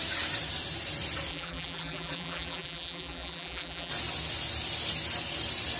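Tap water running steadily and splashing onto a slotted stainless steel chimney filter tray in a sink as the grease is rinsed off it.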